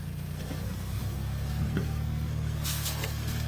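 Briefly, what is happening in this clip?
Small off-road vehicle's engine running at low speed.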